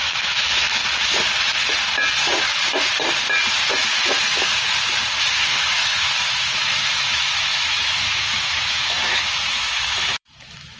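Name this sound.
frying food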